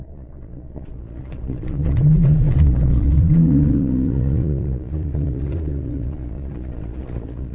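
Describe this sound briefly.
Jeep Wrangler JKU engine heard from inside the cab, pulling at low speed over rough, rutted dirt, with loose things in the cab jangling and rattling as it bounces.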